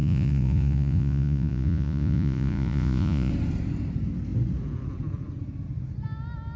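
Motorcycles riding past on the road, a low engine rumble that is loud at first and fades away over several seconds. A brief high wavering call sounds near the end.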